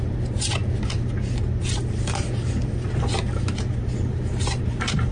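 Pokémon trading cards being flipped through by hand, each card slid from the front of the stack to the back. Faint, irregular card swishes and snaps.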